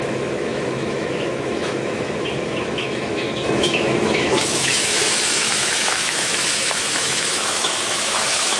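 Restaurant kitchen wok cooking: a steady burner roar with scattered light clinks. About four seconds in, a loud, even sizzling hiss starts suddenly and holds, as ingredients hit the hot wok.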